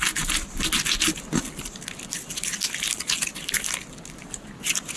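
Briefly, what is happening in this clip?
White slime being stretched, folded and kneaded by hand with bits of clay mixed in, giving a constant stream of small sticky clicks and crackles.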